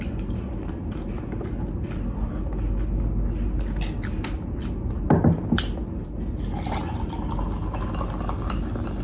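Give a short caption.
Close-up chewing of crispy chicharon pork cracklings: a string of sharp crunches.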